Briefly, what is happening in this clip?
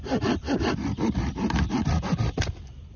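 Hand saw cutting through a dry, weathered log in rapid back-and-forth strokes, growing louder as it bites deeper.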